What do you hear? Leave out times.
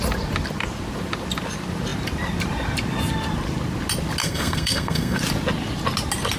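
A person eating noisily: chewing and lip-smacking.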